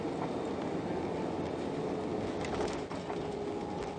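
Airliner cabin noise while the plane rolls along the ground: a steady rumble from the jet engines and wheels with a thin steady whine, and a few light knocks and rattles.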